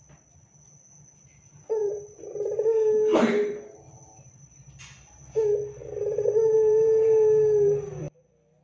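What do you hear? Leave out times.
Ringneck (Barbary) dove cooing loudly.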